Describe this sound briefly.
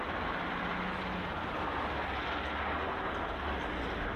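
Shacman heavy dump truck driving, its diesel engine running steadily: a low hum under an even wash of engine and tyre noise.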